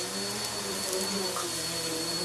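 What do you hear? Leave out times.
Bissell bagless upright vacuum running on carpet, a steady high whine over the rush of air. Its motor pitch wavers up and down as it is pushed back and forth.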